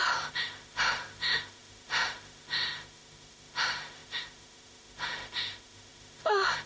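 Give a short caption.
A woman's frightened breathing: a run of short gasps and panting breaths, the last few voiced, like whimpers.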